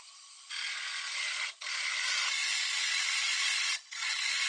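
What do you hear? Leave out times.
Hand-held turning gouge cutting a spinning wooden blank on a wood lathe, a loud even hiss of shavings peeling off in long passes with short breaks.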